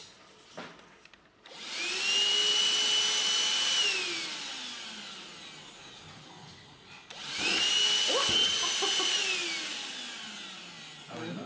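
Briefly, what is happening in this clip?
A cordless handheld wet/dry vacuum cleaner being handled with scattered plastic clicks.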